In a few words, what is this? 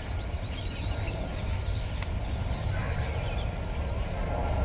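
outdoor ambience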